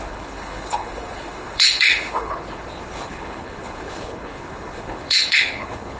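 A dog-training clicker clicks twice, about three and a half seconds apart, marking the dog's behaviour. Each click is a quick two-part click-clack.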